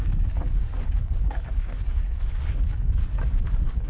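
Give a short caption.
Mountain bike descending a loose, rocky dirt downhill trail at speed: heavy wind rumble on the camera's microphone, with tyres crunching over dirt and rocks and the bike clattering over the bumps in a steady run of knocks.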